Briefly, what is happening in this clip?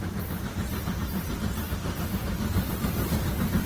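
Steam locomotive hauling passenger coaches, working hard.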